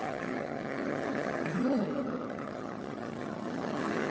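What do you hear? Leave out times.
Motorcycle engines running inside a steel-mesh globe of death, a steady drone under crowd chatter and shouts.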